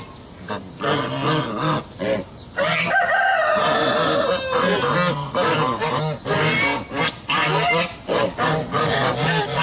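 A flock of African geese honking and calling in many short repeated calls, with one longer, louder drawn-out call about two and a half seconds in.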